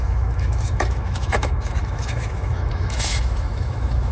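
A few sharp clicks and clatters as a WD-40 aerosol can is handled over the carburetor, then a short spray hiss about three seconds in as penetrating oil goes onto the seized carburetor linkage. A steady low rumble runs underneath.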